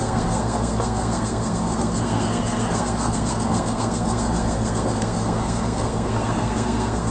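Oil-based colored pencil scratching lightly across coloring-book paper in quick repeated strokes, laying down a light base layer, over a low steady hum.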